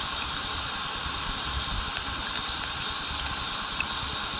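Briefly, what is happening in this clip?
Small waterfall and stream flowing: a steady rush of water with scattered small splashes and drips.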